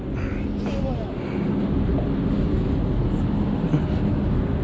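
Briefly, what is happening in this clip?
Steady low rumble of a diesel engine idling.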